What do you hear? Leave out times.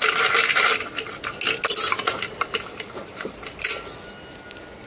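Small screws and a cut tin can clinking and scraping against a metal frying pan as they are handled and fitted: irregular sharp metallic clinks, some with a short ring.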